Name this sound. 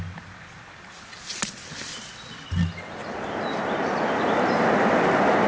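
river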